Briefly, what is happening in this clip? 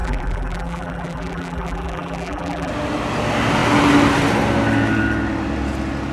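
Road traffic: diesel engines of buses and trucks running as they pass in slow traffic.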